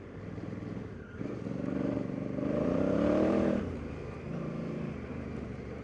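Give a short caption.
Honda Africa Twin motorcycle's parallel-twin engine under way on a dirt trail, its exhaust note rising and falling as the throttle is opened and closed, with several short bursts of revs.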